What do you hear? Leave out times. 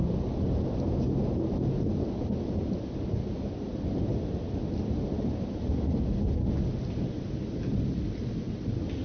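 Thunder over steady rain.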